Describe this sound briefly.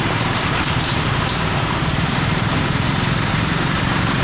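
Steady outdoor background rumble and hiss.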